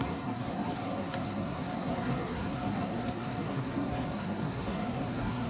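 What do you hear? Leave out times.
ALDOOSANLE CNC lathe running and cutting under coolant spray: a steady mechanical hum and hiss with a constant high whine.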